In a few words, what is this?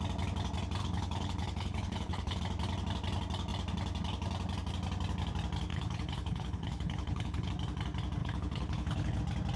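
motorcycle engine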